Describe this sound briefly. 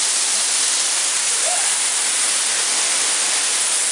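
A small waterfall cascading over rocks in a mountain stream: a steady, loud rush of falling water.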